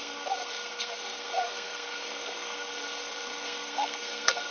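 Small clicks of a plastic plug insert and wires being handled, with one sharp click about four and a half seconds in, over a steady background hiss and hum with faint short chirps.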